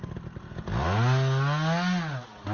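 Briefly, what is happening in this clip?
Trials motorcycle engine ticking over with a rattly low beat.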